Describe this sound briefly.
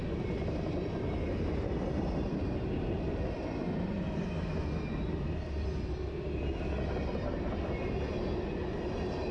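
Freight train of covered hopper cars rolling past at speed: a steady, loud rumble of steel wheels on rail with a regular clickety-clack.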